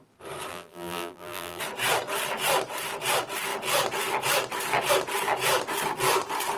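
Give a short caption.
Handsaw crosscutting a green beech branch clamped in a vise: a few slow starting strokes.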